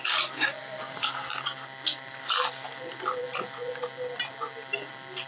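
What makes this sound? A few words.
eating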